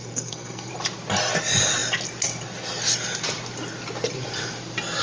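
A person drinking from a plastic bottle: a few short breaths and small handling clicks, with one sharp click near the middle, over a low steady hum.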